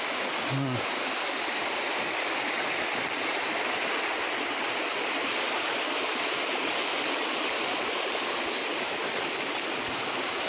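Steady rush of running water, with one brief low sound about half a second in.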